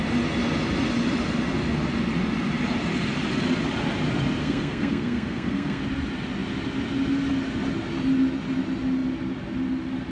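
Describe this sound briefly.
A Bombardier TRAXX P160 DE (class 246) diesel-electric locomotive hauling a passenger train past at a station.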